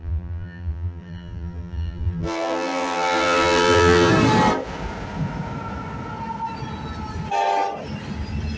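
Norfolk Southern SD70ACE diesel locomotive's horn sounding one long blast of about two seconds as the engine passes close, over the low rumble of the approaching engine. Then the rumble of the passing freight train, with a short second horn note near the end.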